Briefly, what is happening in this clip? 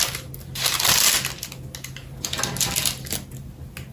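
Baking parchment rustling and crinkling in several short bursts as a baked pastry is lifted off its paper-lined tray and slid onto another, over a faint steady low hum.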